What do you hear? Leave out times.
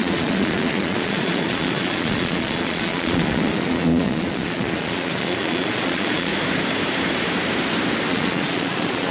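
Heavy rain pouring steadily onto roofs and a tiled balcony.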